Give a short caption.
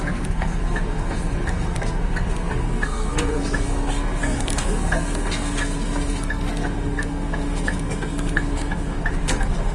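Bus engine and road noise heard from inside the cab while driving, a steady low drone.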